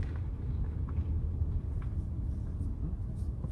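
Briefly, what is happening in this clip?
Car in motion heard from inside the cabin.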